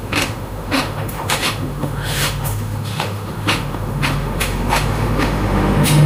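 A person chewing a mouthful of shredded green papaya salad and rice noodles, with short crisp crunches and wet mouth clicks roughly every half second, over a faint steady room hum.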